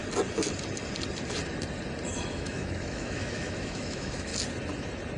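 Steady engine and road noise of a car in motion, heard from inside the cabin.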